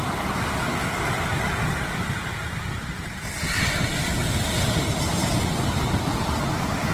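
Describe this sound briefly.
Sea waves washing and breaking, with wind rumbling on the microphone.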